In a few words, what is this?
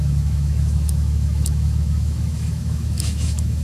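motor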